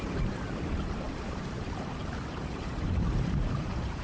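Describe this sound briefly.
Steady rain.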